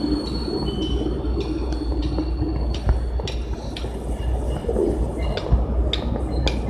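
Street ambience: a steady low rumble with a few faint high-pitched squeaks in the first half, then a run of light clicking taps, about three a second, growing stronger toward the end.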